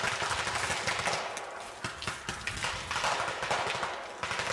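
Paintball markers firing in rapid strings of sharp pops, several guns shooting in quick succession.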